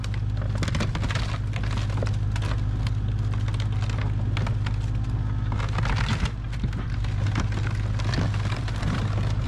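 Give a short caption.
Kubota KX057-5 mini excavator's diesel engine running steadily while its bucket smashes a wooden kiln apart, with repeated cracking and splintering of boards.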